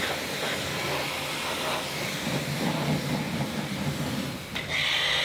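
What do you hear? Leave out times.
Pressure washer at work: scrubbing and spray on a car's wheel with the pump motor humming.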